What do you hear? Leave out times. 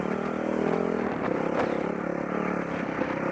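Dirt bike engine running, its pitch rising and falling again and again with the throttle.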